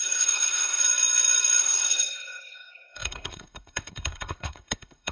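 School bell ringing: a steady electric ring that stops about two seconds in and dies away. From about two and a half seconds in comes a quick, irregular run of clicks and knocks.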